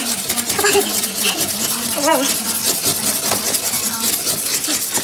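Pumice scouring stick scraping in quick back-and-forth strokes across a glass-ceramic electric cooktop, grinding off burnt-on carbon build-up.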